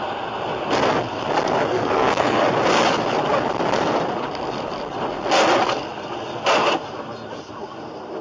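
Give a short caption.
Rushing road and wind noise from a moving vehicle.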